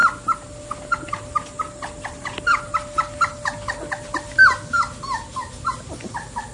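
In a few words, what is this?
puppy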